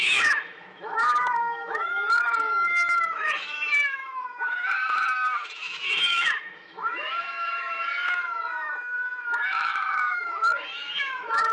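Domestic cats caterwauling in a standoff: a series of long, wavering yowls, each a second or two long, one after another with short breaks between them. It is the threat call of cats squaring up to fight.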